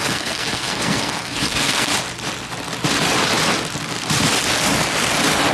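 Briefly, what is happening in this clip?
Plastic bubble wrap crinkling and rustling as it is handled and pulled off, coming and going with short pauses.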